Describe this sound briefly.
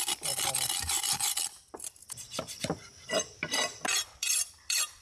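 A large steel fish-cutting knife being sharpened with a hand-held stone: a run of rapid rasping strokes of stone along the blade.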